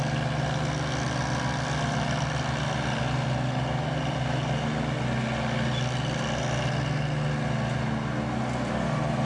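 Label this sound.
diesel engine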